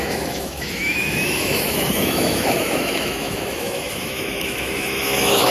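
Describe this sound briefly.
Traxxas electric RC monster truck with a brushless motor, running flat out in a drag race.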